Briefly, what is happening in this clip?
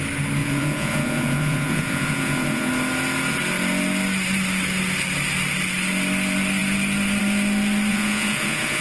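Car engine heard close from an onboard camera while the car is driven on a track, its note climbing and dropping again and again as it accelerates and lifts off.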